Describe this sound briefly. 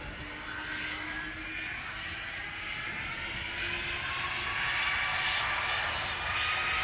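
Jet airliner's engines spooling up for takeoff.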